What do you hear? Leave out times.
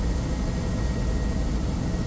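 Helicopter engine and rotor running steadily in flight, heard from inside the cabin, with a faint steady high whine over a dense, even drone.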